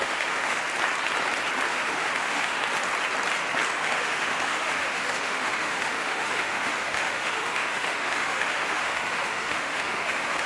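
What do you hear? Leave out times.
Concert audience applauding.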